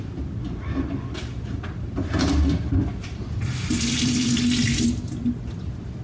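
Kitchen tap turned on and running into the sink for about a second and a half, with a steady tone under the hiss of the water. A couple of sharp knocks come just before it.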